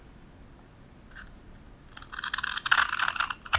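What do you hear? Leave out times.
Hook knife (spoon knife) scooping shavings out of the bowl of a wooden spoon.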